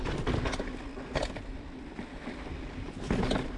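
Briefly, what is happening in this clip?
Mountain bike riding down a dirt trail: tyres rolling over dirt and rocks, with rattles and knocks from the bike and a low rush of wind on the microphone.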